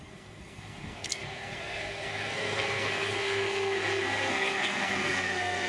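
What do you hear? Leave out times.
Yellow engineering train passing close by on the main line.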